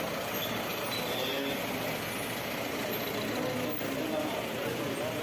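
An SUV driving slowly past along a narrow street, its engine running steadily, with people's voices talking in the background.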